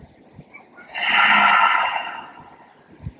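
A woman's single long, audible breath, about a second and a half long, starting about half a second in, swelling and then fading away.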